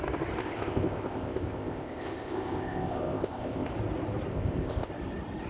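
Steady road rumble of a moving flatbed tow truck, heard from inside the broken-down pickup truck riding on its bed.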